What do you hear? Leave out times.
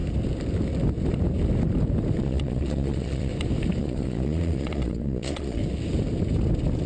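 Norco Storm hardtail mountain bike running fast down dry dirt singletrack: its 26x2.5 Continental Mountain King tyres rumble over the ground and the bike rattles and clatters over bumps, with wind buffeting the microphone.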